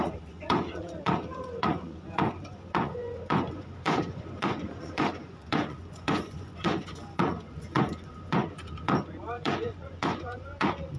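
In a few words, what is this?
mallet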